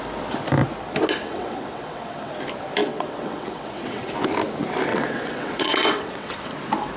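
A scattered series of small clicks and light metallic taps from fingers handling the needle and presser-foot area of a Pfaff 1245 industrial sewing machine, about six in all, the loudest about five and a half seconds in.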